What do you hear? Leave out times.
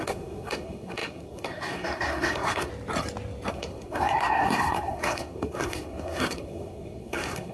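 A metal spoon stirring thick slime in a glass baking dish: frequent irregular clinks and taps of metal on glass, over a soft wet stirring noise.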